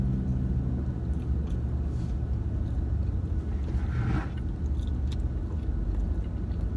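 Close-up eating sounds: biting and chewing into a cookie ice cream sandwich, over a steady low hum in a car cabin, with a short rustling swish about three and a half seconds in.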